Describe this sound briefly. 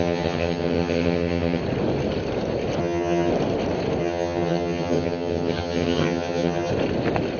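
Mountain bike rolling downhill on a dry dirt and loose-rock trail: a steady rumble of tyres on the dirt with frequent clicks and rattles from the bike over the rough ground.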